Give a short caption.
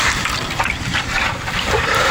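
Live fish flopping and splashing in shallow water in a metal basin.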